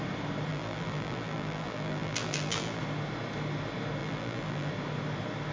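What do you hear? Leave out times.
Steady hum of a rolled-ice-cream machine's refrigerated cold plate.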